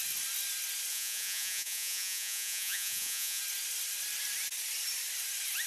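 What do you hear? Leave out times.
A steady, even hiss with no low end, with faint thin high tones and small rising chirps in it.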